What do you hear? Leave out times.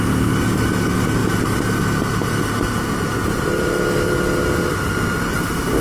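Honda VFR800's V4 engine running under way, heard from the rider's seat.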